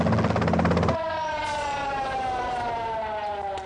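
A vehicle engine drones with a rapid even pulsing and cuts off about a second in. A police siren then sounds, its pitch falling slowly and steadily.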